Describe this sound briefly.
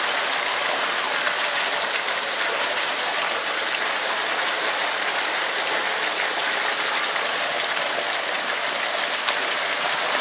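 Steady rushing of running water.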